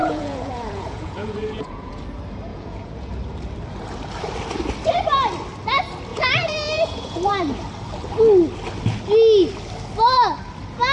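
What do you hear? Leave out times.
Splashing water from a child swimming front crawl in a pool.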